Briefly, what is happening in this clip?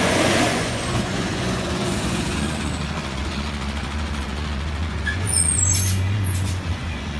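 Heavy vehicle engines, a box truck and a bus, idling with a steady low hum.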